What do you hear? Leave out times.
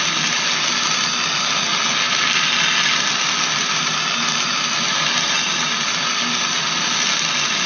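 Small hose-fed jeweler's gas torch burning with a steady hiss while preheating sterling silver beads on a soldering brick.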